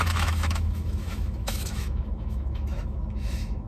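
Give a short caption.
Handling of a large plastic squeeze bottle of sauce being tipped and squeezed over a foil-wrapped sandwich. It starts with a burst of rustling.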